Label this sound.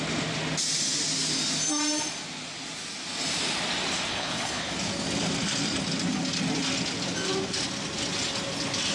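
diesel locomotive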